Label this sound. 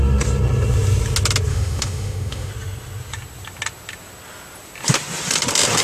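car interior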